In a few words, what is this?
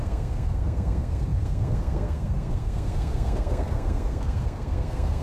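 waves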